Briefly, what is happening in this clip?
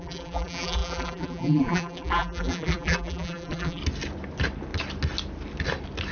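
Eating sounds: chewing and lip smacking with many small wet mouth clicks, as rice and chicken are eaten by hand.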